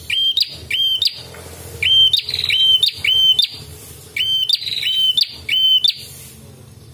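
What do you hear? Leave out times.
A tailorbird singing.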